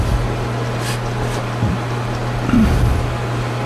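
Metal lathe running steadily with its chuck spinning, a constant hum. There are a couple of faint clicks about a second in.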